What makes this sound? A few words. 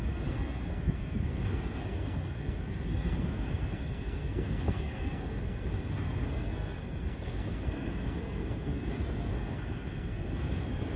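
train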